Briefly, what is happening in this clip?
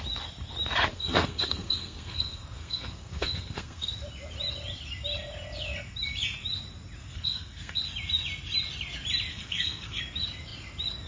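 Birds chirping.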